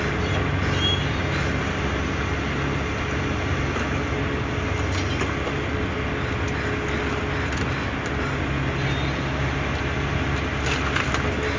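Diesel engine of a knuckle-boom crane truck running steadily, with a few sharp knocks near the end.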